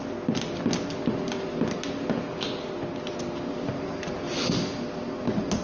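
Irregular taps and clicks of hands working wet clear plastic paint protection film against a car seat, a few a second, over a faint steady hum, with a brief hiss about three-quarters of the way through.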